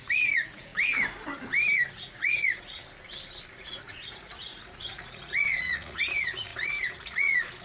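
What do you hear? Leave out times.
Young poultry peeping.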